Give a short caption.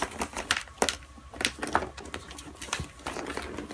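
A cat batting at a red plastic circular track toy.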